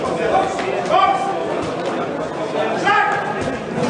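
Shouts and chatter from the crowd around a boxing ring, echoing in a large sports hall, with short calls rising out of a steady murmur about a second in and again near the end.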